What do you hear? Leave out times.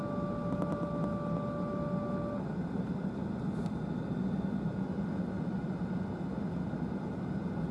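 Steady cabin rumble of an Airbus A380 on the ground after landing, its Rolls-Royce Trent 900 engines at idle.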